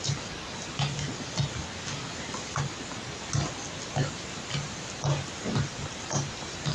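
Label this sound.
slime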